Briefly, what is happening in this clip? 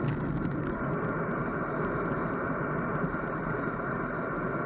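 Steady wind rush over the microphone of a camera on a moving bicycle during a road ride.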